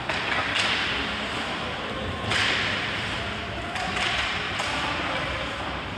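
Ice hockey play in an arena: two sharp clicks of sticks on the puck in the first second, and skate blades hissing as they scrape across the ice, loudest about two and a half seconds in and again a little after four seconds.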